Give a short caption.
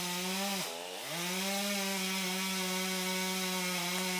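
Chainsaw run at full throttle cutting wood.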